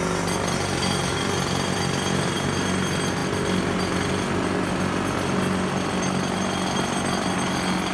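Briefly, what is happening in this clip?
Pneumatic jackhammers hammering continuously, breaking up concrete.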